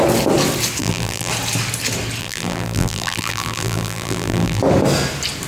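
A hand rinsing thick poha (flattened rice) in water in a stainless steel bowl: swishing and squelching as the wet flakes are stirred and squeezed, with louder splashes just after the start and again about five seconds in.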